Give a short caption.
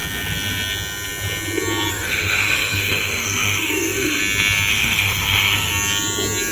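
Philips cordless beard trimmer running with a steady electric buzz as it is run over the face, the higher hiss of the blades shifting as they meet the skin and stubble.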